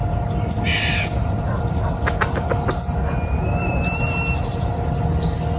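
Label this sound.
bird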